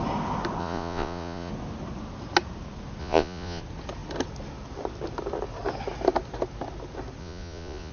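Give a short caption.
Plastic latch clips and lid of a Fluval 307 canister filter being worked open.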